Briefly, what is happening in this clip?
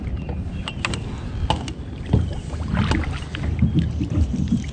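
Wind buffeting the microphone and water against a plastic kayak, with scattered clicks and knocks from a spinning reel being cranked during a retrieve.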